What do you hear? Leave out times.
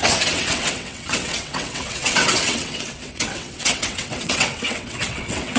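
Steel plate armour clanking and clattering in a dense run of metal knocks and clashes as two armoured fighters spar, close in and grapple to the ground.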